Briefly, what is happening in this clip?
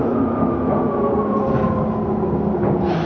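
Tokyu 8500 series electric train's motors and gears whining steadily down in pitch as it slows for a station, over rumble and rail clatter.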